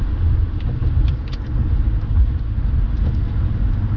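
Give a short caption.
Steady low rumble of road and engine noise inside a moving car's cabin, with tyres running on wet pavement.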